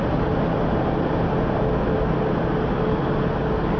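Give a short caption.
Steady engine and road noise inside a semi-truck's cab cruising at highway speed, with a faint steady hum.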